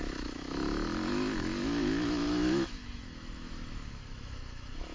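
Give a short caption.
Dirt bike engine being ridden hard, revving up with a rising pitch and backing off again, over and over.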